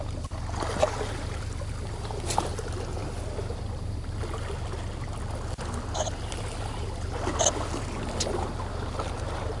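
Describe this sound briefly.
Seawater lapping and trickling against shore rocks.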